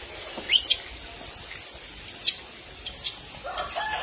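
An animal's shrill, very high-pitched calls: five short cries, each a quick rise and fall in pitch, spaced under a second apart. A lower call joins near the end.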